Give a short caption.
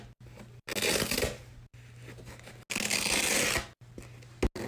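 Plastic shrink wrap being torn off and the packaging handled.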